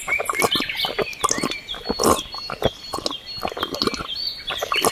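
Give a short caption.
Birds chirping.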